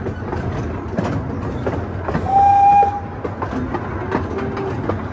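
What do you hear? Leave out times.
Small park train running over its track with scattered clicks from the wheels and cars.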